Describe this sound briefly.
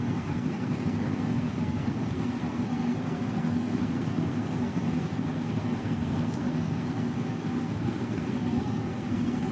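Steady low mechanical drone with a constant pitched hum, unchanging throughout.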